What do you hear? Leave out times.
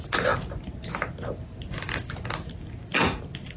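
A small package being opened by hand: faint rustling and crinkling of the wrapping, broken by a few sharp clicks.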